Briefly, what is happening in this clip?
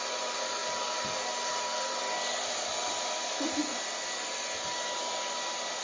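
Handheld hair dryer blowing steadily with a thin, steady whine as it dries a wet boxer dog's coat.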